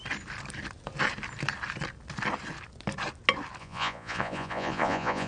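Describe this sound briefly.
Wooden spatula stirring and scraping pancetta and egg in a Skeppshult cast-iron pan.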